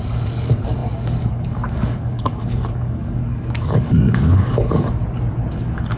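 A person chewing a mouthful of macaroni and cheese with popcorn chicken, with soft wet mouth sounds and scattered small clicks. A low steady hum runs underneath.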